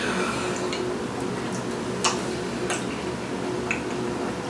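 A few faint, sparse clicks of a metal fork knocking and scraping against the inside of a plastic Knorr Snack Pot cup as the food is stirred, over a faint steady hum.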